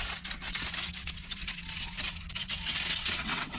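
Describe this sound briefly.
Aluminium foil crinkling and rustling as a foil-wrapped breakfast wrap is handled and flipped over on top of a portable propane heater, in uneven rustles for most of the stretch, over a steady low hum.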